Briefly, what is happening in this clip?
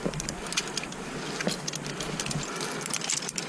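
Metal carabiners and anchor chain clinking in scattered light clicks as a climber clips into a chained bolt anchor.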